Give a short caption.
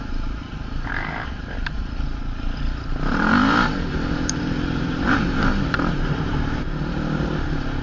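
Quad ATV engine running under the rider, its pitch rising and falling again and again as the throttle is opened and eased along a rough dirt trail.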